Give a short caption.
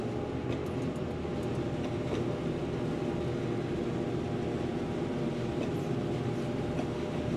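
Claas Jaguar 860 forage harvester working under load while chopping standing maize, heard from inside the cab: a steady, loud machine drone with several steady hum tones.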